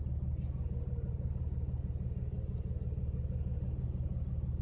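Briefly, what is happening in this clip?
Fishing boat's engine running at a steady, low drone.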